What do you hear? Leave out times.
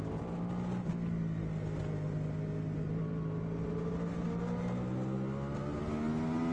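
Yamaha R1 sport motorcycle's inline-four engine ridden hard, with wind rushing past.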